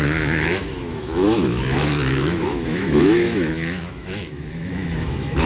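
Motocross bikes racing, their engines revving up and down with the pitch rising and falling over and over as riders work the throttle through the track.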